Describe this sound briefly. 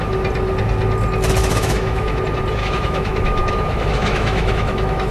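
Steady low rumbling drone with a few held tones.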